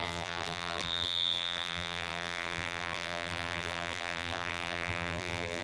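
Many voices of players and spectators chattering and calling in a gymnasium, echoing, with irregular dull thuds of a volleyball bounced on the wooden floor and a brief shrill note about one and a half seconds in. The voices fade somewhat toward the end.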